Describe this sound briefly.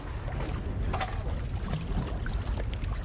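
Wind buffeting the microphone over water lapping and slapping against a small boat's hull, with a few short splashes.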